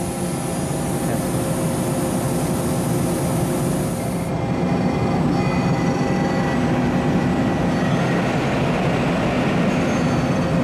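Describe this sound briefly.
Mazak Super Quick Turn 18M Mark II CNC lathe running with a steady mechanical hum.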